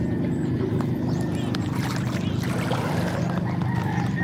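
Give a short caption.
Small waves washing in and lapping among the rocks of a stony shore.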